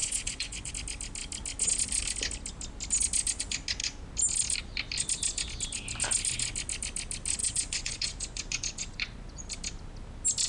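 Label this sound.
nestling bird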